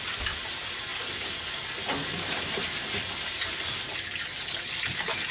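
Kitchen tap running steadily into a stainless-steel sink as a detergent-coated pan is rinsed under it, with a few light clinks of dishes.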